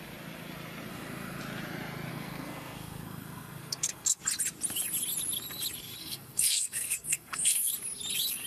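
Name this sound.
macaque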